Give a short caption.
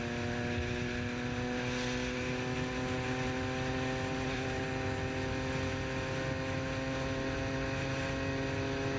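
Triumph Street Triple's three-cylinder engine running while the motorcycle is ridden.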